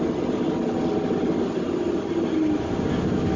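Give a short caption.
Steady rumble of a Toronto streetcar's motors and wheels on the rails, heard from inside the car as it runs along the street.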